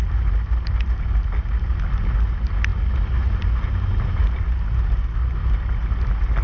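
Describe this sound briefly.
Polaris RZR side-by-side driving over a dirt trail: a steady low rumble of engine and rough ride, with scattered sharp ticks throughout.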